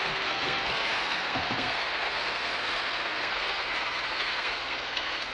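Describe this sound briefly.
Steady, even hiss of noise with a low hum underneath and a few faint soft thumps.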